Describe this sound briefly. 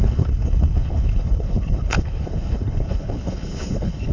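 Wind buffeting the microphone of a camera mounted on a parasail tow bar high in the air, a steady low rumble.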